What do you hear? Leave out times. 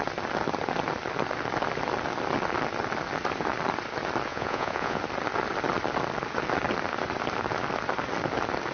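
Heavy rain pouring down steadily, a dense even hiss of drops.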